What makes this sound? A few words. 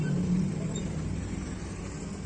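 road traffic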